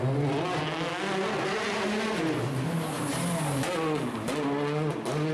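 Peugeot 208 R5 rally car's turbocharged four-cylinder engine revving hard, its pitch repeatedly climbing and dropping with gear changes and lifts off the throttle, with a final rise near the end.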